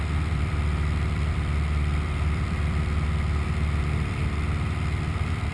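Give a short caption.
Piper Cub's engine and propeller drone, heard inside the small cabin, running steadily at climb power after take-off, with a strong low hum under wind noise.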